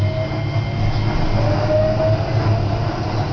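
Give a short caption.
Electric commuter train pulling away and running along the line, heard from inside the carriage: a low steady hum and rumble of the wheels on the rails.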